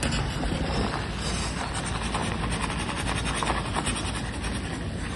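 Hot oil sizzling faintly with a fine crackle as papdi deep-fry in a wok and are lifted out with a wire skimmer, with a few light scrapes of the skimmer against the pan.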